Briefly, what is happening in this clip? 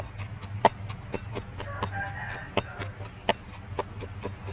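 Steel cleaver striking a round wooden chopping block: first a few heavy, spaced whacks as the garlic cloves are crushed under the flat of the blade.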